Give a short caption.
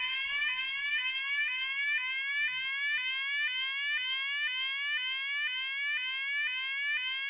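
Vantage 32-tone Combi sounder/beacon sounding a medical alarm set off by a medical pull station: a loud, rapidly repeating rising sweep tone.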